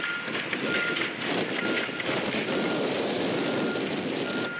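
Demolition excavator running, with cracking and crashing of wood and brick as its grapple tears into a building's roof. A machine's backup alarm beeps about once a second.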